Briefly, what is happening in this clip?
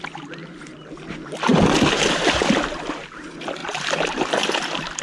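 Water splashing in irregular bursts as a hooked pike is played in on a spinning rod.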